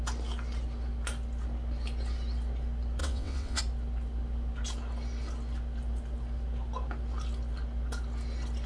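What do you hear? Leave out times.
A person chewing a triangle kimbap, rice wrapped in seaweed, with soft mouth clicks and smacks scattered throughout. A steady low hum runs underneath.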